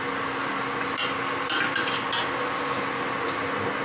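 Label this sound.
steel plate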